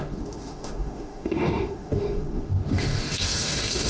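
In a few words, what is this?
water tap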